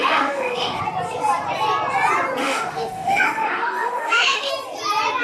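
A crowd of young children chattering at once, many overlapping voices.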